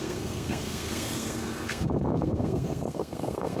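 Car engine running with a steady low hum, then from about two seconds in a louder rough rumble of wind and handling noise on the phone's microphone.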